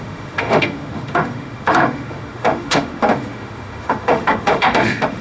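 Irregular sharp metallic clinks and knocks from tools and parts being worked by hand under a car at the steering gear, about a dozen, with a quick run of them near the end.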